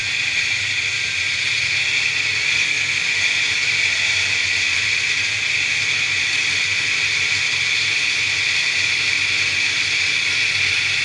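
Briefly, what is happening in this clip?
Snowmobile engine and track running steadily while the sled cruises along at an even speed.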